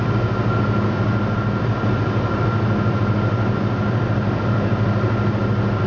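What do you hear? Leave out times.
Robin DR400 light aircraft's piston engine and propeller droning steadily in flight, heard from inside the cockpit, with a thin steady high tone above the drone.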